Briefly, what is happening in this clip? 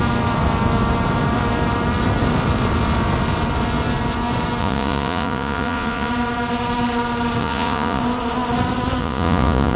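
Hubsan X4 Pro quadcopter's electric motors and propellers whining steadily, heard from its onboard camera, the pitch dipping and rising a few times with throttle changes. Beneath it is a low rush of wind on the microphone.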